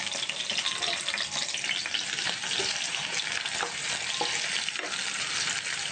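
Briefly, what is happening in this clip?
Sliced onions frying in hot oil in a frying pan, sizzling and crackling steadily as they are stirred with a metal spatula.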